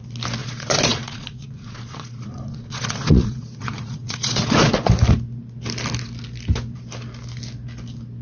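Clear plastic sleeve around a rolled diamond-painting canvas crinkling and rustling in irregular bursts as it is handled, with a knock nearly three and a half seconds in. A faint steady hum sits underneath.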